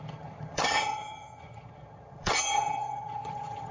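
Two .380 ACP shots from a Walther PD380 pistol, about a second and a half apart, each followed by the ringing clang of a hit steel target. The second ring lingers as a single steady tone.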